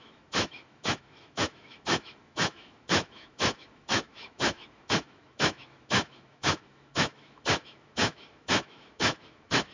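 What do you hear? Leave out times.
Kapalabhati (skull-shining breath).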